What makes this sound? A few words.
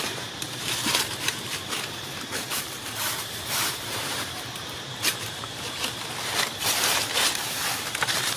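leaves, insects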